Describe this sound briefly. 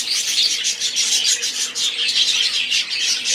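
Budgerigars chattering and warbling without pause, a dense stream of high chirps and squawks, with clusters of lower notes now and then.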